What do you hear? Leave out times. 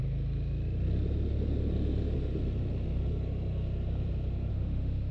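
2011 Polaris Sportsman 850 ATV's twin-cylinder engine running steadily while riding.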